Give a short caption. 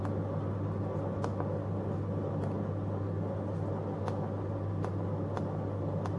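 Steady electrical hum from a CNC router, with soft clicks of keys being pressed on its handheld controller at irregular intervals.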